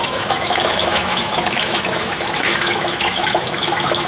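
Water trickling steadily, with a light click about two seconds in and a brief louder splash of hiss near the end.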